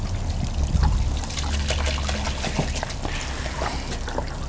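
Running water trickling and splashing as a Cairn terrier plays in it, with many small irregular splashes.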